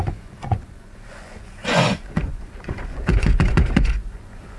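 Clicks and rattles of plastic parts being handled inside a car's dashboard, with a scrape about two seconds in and then a quick run of clattering clicks as a small part drops down inside the dash.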